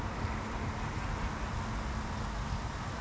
Tempelhofer Feld, Berlin, Deutschland - early evening ambience, at the poplar trees
place revisited in August
(Sony PCM D50, Primo EM172)